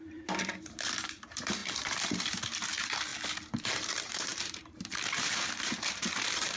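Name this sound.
plastic wrap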